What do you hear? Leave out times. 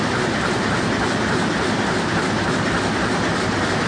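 Heidelberg Speedmaster SM74 five-colour sheetfed offset press started from its control panel. A click and a rising whine as the drive spins up lead into a steady running hum.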